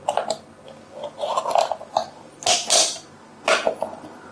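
Cleat bolts on a cycling shoe being snugged down with a 4 mm hex key: a few light ticks and a soft rustle, then three sharp metallic clicks a little past halfway.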